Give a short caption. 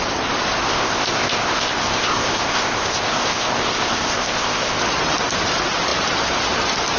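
Steady rain falling: an even hiss with scattered ticks of individual drops, from an added rain-sounds ambience track.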